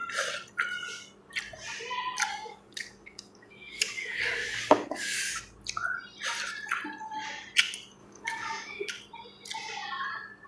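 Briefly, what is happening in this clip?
Close-up mouth sounds of someone eating rice and eggplant by hand: wet chewing and lip smacks in short, irregular clicks.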